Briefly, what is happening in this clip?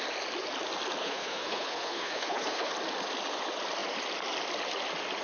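Shallow river flowing fast over rocks and stones: a steady, even rush of water.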